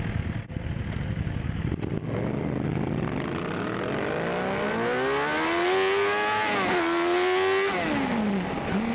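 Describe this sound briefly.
Suzuki GSX-R750 inline-four engine accelerating hard from a stop.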